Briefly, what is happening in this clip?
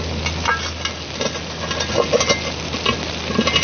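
Food in a cast-iron Dutch oven sizzling and crackling with scattered small pops, the pot still hot from the coals.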